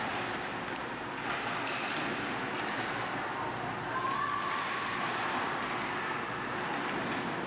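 Steady ice-rink game noise: a continuous rushing wash of arena sound from live ice hockey play, with a couple of sharp knocks about one and a half seconds in.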